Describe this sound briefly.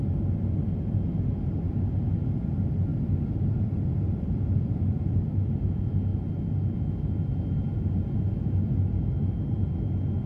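Jet airliner cabin noise in flight, heard from a window seat beside a turbofan engine: a steady low rumble with a few faint steady tones above it.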